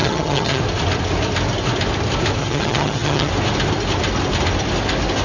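Tractor-mounted combine harvester running as it cuts crop: a dense, steady mechanical clatter from the header and its belt and pulley drives, with rapid ticking over a low engine hum.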